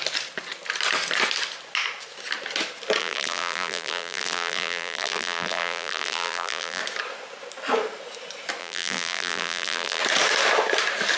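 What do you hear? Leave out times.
Wrapping or packaging being crinkled and rustled by hand, in irregular crackly bursts.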